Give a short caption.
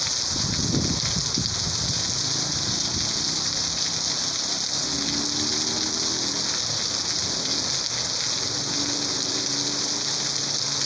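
Heavy rain falling on a paved street and on puddles, a steady dense hiss of drops with water running.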